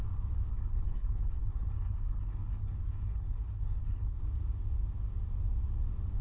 Sirutėnai, Lithuania, in a concrete tube
old concrete electricity pole lying in a meadow. small mics in it.
12 April 2019, 17:30